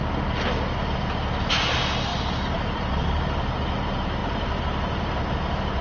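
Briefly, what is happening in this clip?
Semi-truck diesel engine running steadily.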